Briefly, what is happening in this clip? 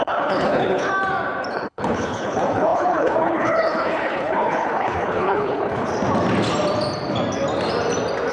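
Many overlapping voices chattering in an echoing school gym, with basketballs being bounced on the hardwood floor now and then.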